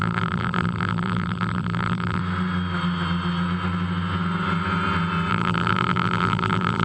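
DJI Phantom quadcopter's electric motors and propellers giving off a steady, even buzz, heard close up through the GoPro carried on the drone.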